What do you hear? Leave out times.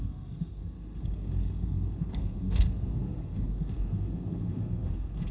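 Car driving, heard from inside the cabin: a steady low rumble of engine and road noise.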